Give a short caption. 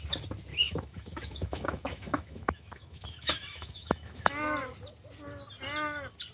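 Peafowl and other farm birds feeding on scattered grain.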